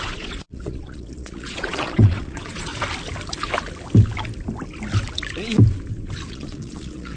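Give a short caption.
Wooden canoe paddles dipping and pulling through calm sea water, with water rippling along the open canoe's hull.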